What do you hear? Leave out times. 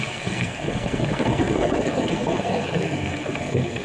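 Scuba regulator breathing heard underwater.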